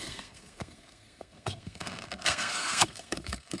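Cardboard trading-card box being handled and opened by hand: a few light knocks and taps, then a short rasping rush of cardboard tearing or sliding about two and a half seconds in as the box top comes open.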